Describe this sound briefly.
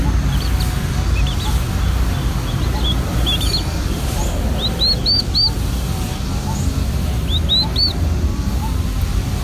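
Young chicks peeping: short, high chirps scattered throughout, some in quick runs of three or four, over a steady low rumble.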